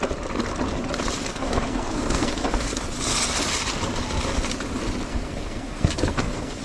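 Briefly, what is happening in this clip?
Mountain bike riding fast down a dirt trail: steady tyre noise and rattling from the bike, with many sharp knocks and clatters as it runs over bumps.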